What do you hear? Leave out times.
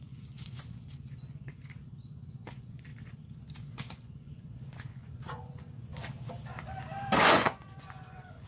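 Lumps of cement set hard being rubbed across a wire sieve in a wooden frame.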